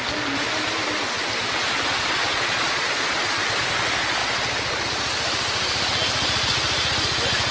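Waterfall and mountain stream rushing over rocks: a steady, loud hiss of water.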